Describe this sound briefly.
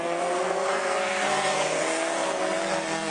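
A pack of four-cylinder Fast Four dirt-track stock cars racing around the oval, several engines running hard at once.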